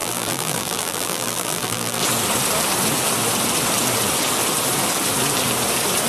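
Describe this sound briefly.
Steady rain sound, an even, unbroken hiss of falling rain with no pauses or changes.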